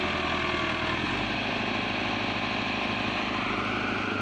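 Massey Ferguson 385 tractor's diesel engine running steadily under load as the tractor, bogged down in mud, tries to drive out, with a brief rise in pitch about three and a half seconds in.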